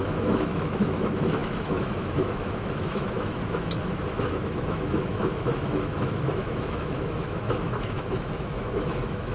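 Steady rumble in a Boeing 737-800 cockpit as the airliner rolls along the runway after touchdown, the wheels running over the runway surface, with a few light knocks.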